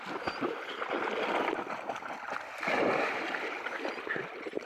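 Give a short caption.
Dogs splashing about in shallow dam water, one leaping up and dropping back in, with uneven splashing and sloshing throughout.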